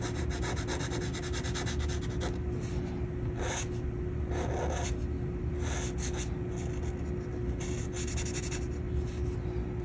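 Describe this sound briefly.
Lime-green Sharpie felt-tip marker scratching across paper in quick colouring strokes, broken by brief pauses. A steady low hum runs underneath.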